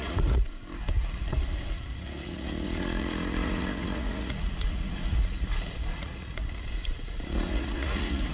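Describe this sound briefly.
A KTM 250 SX dirt bike's two-stroke engine under race load, revving up through repeated rising runs and dropping back, with frequent sharp knocks and rattles from the bike over rough ground.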